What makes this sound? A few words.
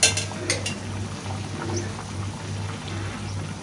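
simmering curry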